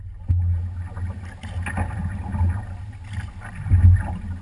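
Paddles dipping and swishing through the water of a big voyageur canoe under way, at an uneven rhythm. A low wind rumble on the microphone swells and fades throughout.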